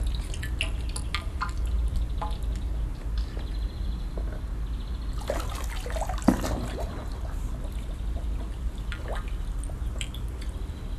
H2Orchester des Mobilen Musik Museums - Instrument Plumps und Plopp Stäbe - temporärer Standort - VW Autostadt
weitere Informationen unter